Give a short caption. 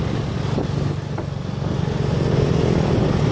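Motorbike engine running steadily at cruising speed, with road and wind noise from riding.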